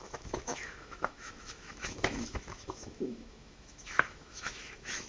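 Paper rulebook being opened and its pages handled: faint paper rustles and soft ticks, a few sharper ones about four seconds in.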